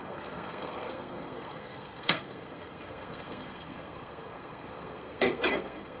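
Potato sticks frying in hot vegetable oil, a steady sizzle. A sharp click about two seconds in and a few more near the end as the plastic skimmer knocks the bowl and is set down on a plate.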